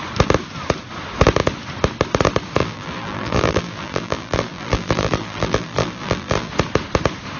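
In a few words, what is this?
fireworks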